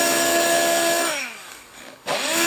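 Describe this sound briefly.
Hand-held electric stick blender run in short pulses, about five in all.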